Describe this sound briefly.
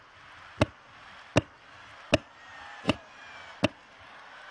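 A man's loud, held vocal cry.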